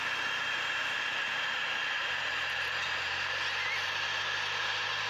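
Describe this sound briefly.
Embraer E-Jet's GE CF34 turbofans at taxi idle: a steady jet whine with a constant high tone over a hiss.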